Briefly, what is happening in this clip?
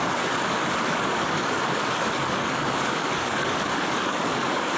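A shallow salmon river rushing and gurgling over stones in a riffle, a steady noise.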